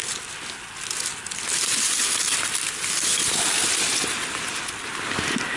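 Dry grass and stems rustling and crackling as a hand parts and handles them, louder through the middle, with a few small snaps.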